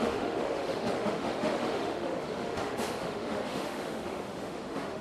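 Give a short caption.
Underground metro train running.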